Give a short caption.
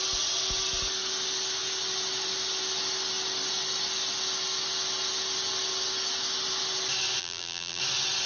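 Band sawmill running, its blade cutting through a log: a steady machine hum with a loud hiss from the cut, changing in tone a few times.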